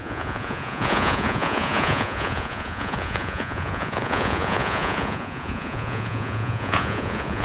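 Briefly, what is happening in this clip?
Road traffic noise with a car engine running.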